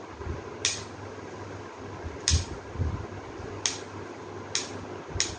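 Florist's scissors snipping through leafy flower stems: five short, crisp snips at uneven intervals, over a low steady hum.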